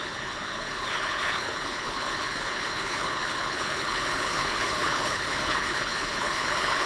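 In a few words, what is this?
wind noise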